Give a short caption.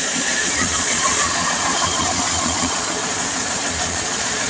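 Electric flour mill (atta chakki), a 24-inch millstone mill driven through a flat belt by a 10 HP motor, running steadily with a fast, even pulsing.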